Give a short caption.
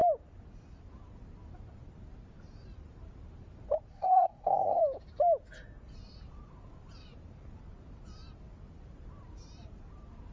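Spotted dove cooing.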